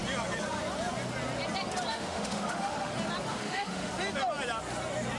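Crowd chatter: many voices talking over one another, with a steady low hum underneath.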